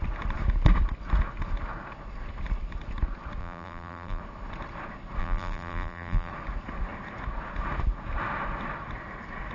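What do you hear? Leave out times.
Tyres of a steel hardtail mountain bike rolling over a dry, rocky dirt trail, with wind buffeting the microphone and a few sharp knocks as the bike hits rocks and bumps.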